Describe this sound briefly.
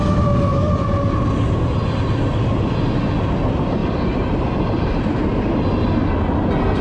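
Freight trains rolling past a level crossing, steel wheels rumbling and clattering on the rails.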